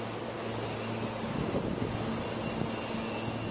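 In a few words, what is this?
train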